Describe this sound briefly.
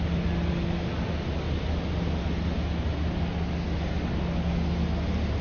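Steady low engine drone, one unchanging hum.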